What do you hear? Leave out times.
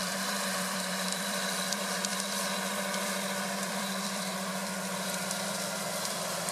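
John Deere 8330 tractor's six-cylinder diesel engine running steadily under load while pulling a Väderstad Carrier 625 XL disc cultivator through stubble, with the discs working the soil.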